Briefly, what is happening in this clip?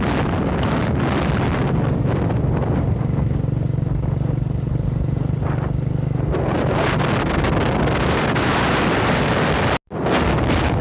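Heavy wind buffeting the microphone on a moving motorcycle, over the steady running of its engine.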